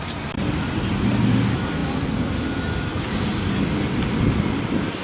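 Steady low rumble of a fire truck's diesel engine idling.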